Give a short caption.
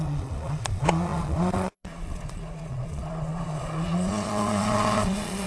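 Rally car engines at full throttle. The first car's engine rises and falls in pitch through quick gear changes.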